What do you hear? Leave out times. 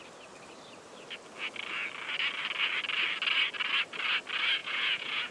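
European roller calling harshly.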